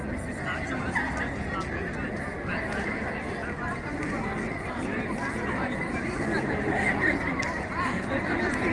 studentski centar
students center, outside of the entrance, in the framework of EBU workshop.